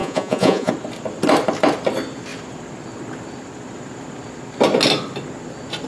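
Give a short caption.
Metal clicks and clinks of a Phillips screwdriver and screws working against a steel tool-rack bracket, screws being turned by hand into drywall anchors. Irregular scattered taps.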